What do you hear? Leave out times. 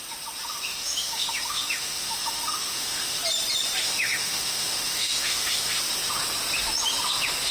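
Several wild birds chirping and calling, short high notes and lower brief calls scattered over a steady outdoor hiss.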